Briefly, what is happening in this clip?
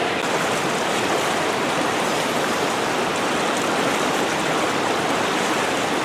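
River water rushing steadily.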